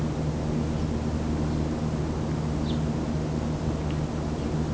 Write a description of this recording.
hummingbirds and bamboo windchimes flies and maybe a panting dog and more all serenade chinqi on this hot summer morn... zoomh4npro